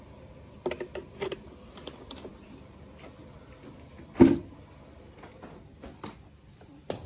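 Plastic clicks and knocks from handling a nutrient bottle and measuring jug, a scattered run of short taps with one louder knock about four and a half seconds in.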